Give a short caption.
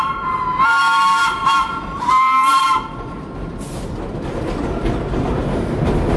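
New York City subway train sounding a two-tone horn in about four short blasts.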